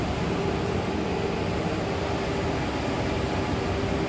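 Steady drone of a WCAG-1 electric locomotive's auxiliary machinery running, heard inside the driver's cab, with a constant hum tone through it.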